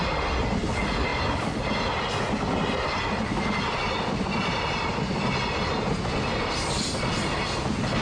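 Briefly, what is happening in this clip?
The wheels of a long container freight train clatter loudly over the rails and the level crossing at close range, with quick, regular clicks.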